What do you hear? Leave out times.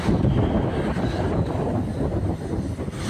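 Wind buffeting the microphone over steady engine and road noise from a motorcycle moving through traffic.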